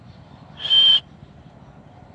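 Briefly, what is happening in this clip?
Rose-ringed parakeet giving loud, high calls.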